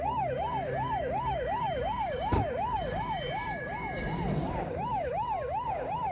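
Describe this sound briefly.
Ambulance siren in a fast yelp.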